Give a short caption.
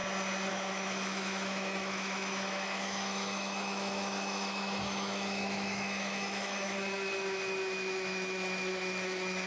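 DeWalt random orbital sander running steadily under load, sanding the weathered teak of a sailboat toerail to strip the old finish.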